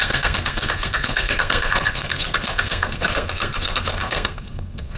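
Oracle card deck being shuffled by hand, the cards clicking rapidly at about ten a second. The shuffling stops nearly four and a half seconds in, leaving a few scattered clicks.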